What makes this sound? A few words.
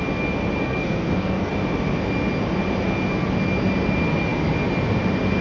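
ventilation fan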